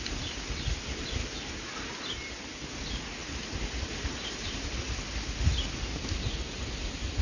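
Wind buffeting the microphone in an uneven low rumble, with faint short bird chirps every second or so.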